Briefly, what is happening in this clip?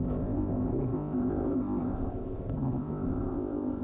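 C7 Corvette's V8, heard from inside the cabin, accelerating hard from low speed with a performance air filter.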